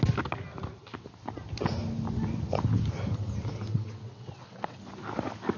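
A football kicked hard once just after the start, followed by running footsteps and shoe scuffs on a sandy dirt path, with scattered light knocks of the ball.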